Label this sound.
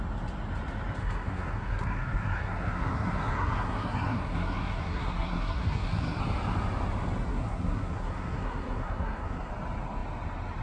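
background noise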